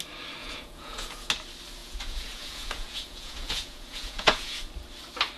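Scattered small clicks and knocks as an ultrasonic cleaner's power cord is plugged into the wall outlet and handled, with a low rumble from about halfway through. The cleaner has not started its cleaning cycle.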